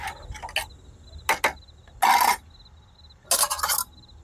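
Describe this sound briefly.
Aluminium camping cookware clinking and knocking: a metal spoon and the pots struck and set down over and over while hot bakso broth is served into a bowl. Crickets chirp steadily throughout.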